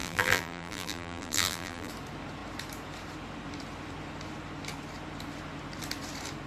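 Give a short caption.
Plastic wrapper of a packaged Dan Cake chocolate muffin crinkling and tearing as it is opened by hand.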